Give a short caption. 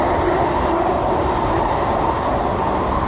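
London Underground 1996 stock train running through a tunnel, heard from inside the carriage: a steady, loud rumble of wheels and motors.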